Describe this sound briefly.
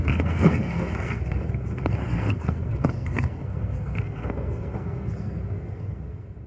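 Plastic spatula stirring a thick paste of toothpaste and powder in a plastic cup: irregular squishing and scraping with small clicks against the cup, over a steady low hum.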